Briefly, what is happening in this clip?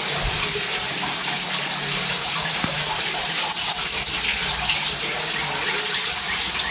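White-rumped shama (murai batu) singing.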